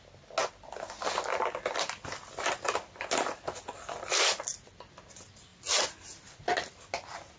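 Cardboard box of Warheads sour chewy candy being torn and handled, a string of short rustles and tears with two louder rips about four and five and a half seconds in.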